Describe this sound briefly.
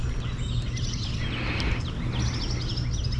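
Small birds chirping on and off, over a steady low hum.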